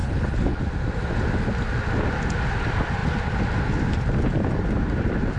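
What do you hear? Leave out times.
Wind rushing over the microphone of a camera on a road bike ridden at race speed, steady throughout.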